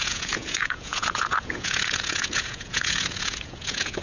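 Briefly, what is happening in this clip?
Toothbrush scrubbing a wet plastic Bluetooth speaker housing: quick, irregular rubbing strokes, with a few splashes of soapy water in a bowl.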